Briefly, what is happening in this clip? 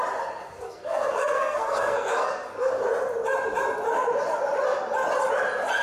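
Shelter dogs in kennels barking and yelping over one another, an almost unbroken din with a couple of brief lulls.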